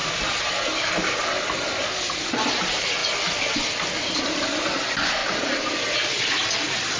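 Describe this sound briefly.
Chicken curry sizzling in a pot while a wooden spoon stirs it, a steady hiss with a few knocks of the spoon against the pot.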